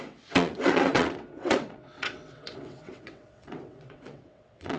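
A string of metallic clunks, clicks and scrapes as a 47RE/48RE automatic transmission's front pump is handled and turned on a stainless-steel workbench while its bolts are being torqued, with a faint ringing of metal in the middle. The loudest knocks come at the start and about half a second in.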